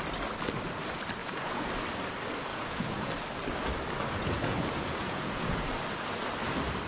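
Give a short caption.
Sea water sloshing and washing against cliff walls around a sea kayak, with wind rumbling on the microphone.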